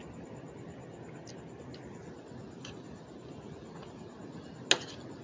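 Metal fork and spoon scraping and tapping on a plate of noodles: a few light clicks, then one sharp clink a little after four and a half seconds in.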